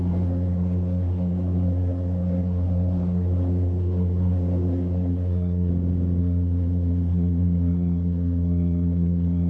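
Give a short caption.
Mooney M20J's four-cylinder Lycoming engine and propeller droning steadily at climb power, heard inside the cabin just after takeoff.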